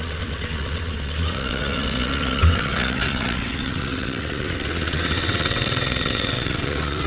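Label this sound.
motorcycle engine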